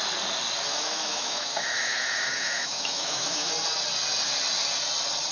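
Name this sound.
quadcopter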